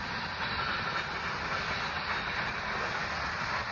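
Ferromex freight train's covered hopper cars rolling past at close range: a steady noise of steel wheels on the rails.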